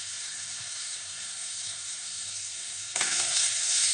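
Chopped onion and seasoning sizzling in hot oil in a stainless steel saucepan. About three seconds in, a wooden spoon starts stirring, scraping the pan, and the sizzle gets louder.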